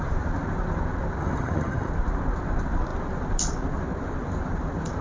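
Steady low background hum, with one sharp click a little past the middle and a couple of faint ticks near the end.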